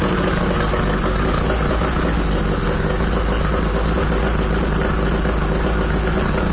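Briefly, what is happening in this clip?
A 50 hp Mercury two-stroke outboard with Thunderbolt ignition, running out of the water on a garden hose.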